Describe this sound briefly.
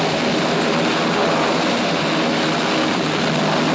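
Navy Seahawk (H-60) helicopter hovering low over a ship's flight deck, its rotor and turbines making a loud, steady rushing drone with a hum underneath, for a vertical replenishment lift.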